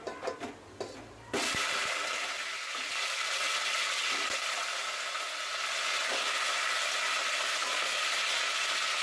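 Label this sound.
frying food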